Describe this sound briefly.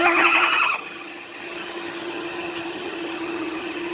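Hand-held hairdryer blowing steadily.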